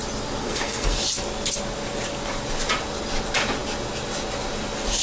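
Pencil drawing on paper: faint scratching strokes of the graphite, a handful of them sharper and more distinct.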